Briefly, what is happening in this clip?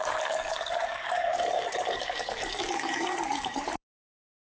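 Liquid pouring into a glass, the pitch slowly rising as it fills.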